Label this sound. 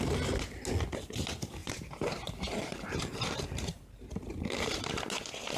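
plastic packaging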